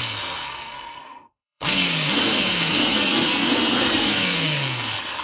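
Electric drill running in two bursts split by a short break, each fading out at the end. The motor's pitch repeatedly sags and jumps back up, several times in the second burst.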